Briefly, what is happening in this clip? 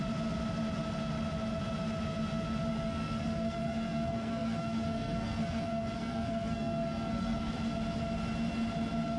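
A 5-inch FPV quadcopter's brushless motors and props whine at a steady cruise throttle, the pitch creeping slowly upward, over a rushing noise.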